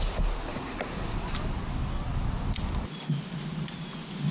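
A steady high insect trill that stops a little past halfway through, with scattered sharp clicks and knocks over a low rumble.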